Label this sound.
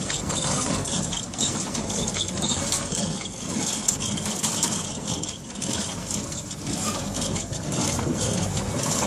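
tractor baler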